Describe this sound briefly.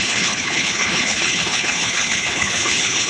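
Homemade wooden-framed bandsaw running steadily, its blade cutting along a curve through a wooden board.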